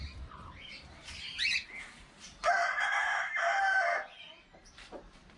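A rooster crows once: a single long crow of about a second and a half, starting a little under two and a half seconds in. Before it there is a click near the start and a few short bird chirps.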